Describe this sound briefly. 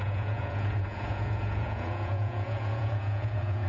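A mud-bog car's engine revving up and down hard as it churns through a mud pit, heard from inside the cab.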